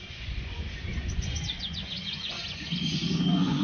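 Small birds chirping in the trees, with a quick run of high, falling notes about a second in. A low rumble builds up near the end.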